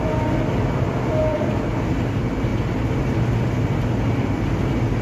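Heavy rain pouring steadily onto wet concrete, a dense even hiss with no letup.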